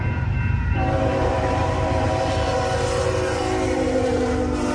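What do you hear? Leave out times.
A BNSF diesel freight locomotive's air horn sounds several blasts for a grade crossing.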